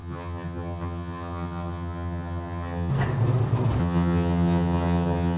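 Tram running on its rails: a steady low rumble with a few light clicks. About halfway through, a louder low drive hum sets in and holds.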